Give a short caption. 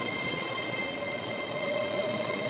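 Hitachi Class 803 all-electric multiple unit, 803 001, passing close by.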